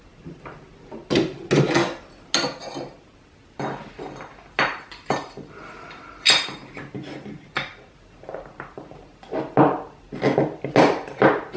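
Bent brass sheet strips clinking and knocking against each other, a plywood block and a wooden workbench as they are handled and fitted: a string of irregular clinks and taps, loudest near the end.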